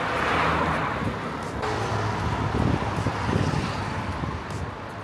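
Road traffic passing, swelling loudest about a second in, mixed with wind rumbling on the microphone of a moving bicycle.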